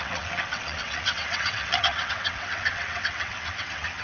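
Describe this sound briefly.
Ford 3610 tractor's three-cylinder diesel engine running steadily under load, a faint low hum, with a haze of fine ticking above it.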